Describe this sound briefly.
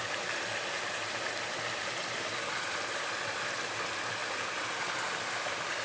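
River water flowing steadily, an even rushing hiss with no breaks.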